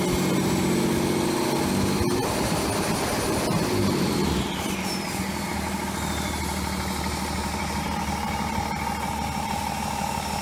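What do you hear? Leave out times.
Cummins ISB 6.7L inline-six turbo diesel running on a test stand with no exhaust pipe on the turbo, idling steadily.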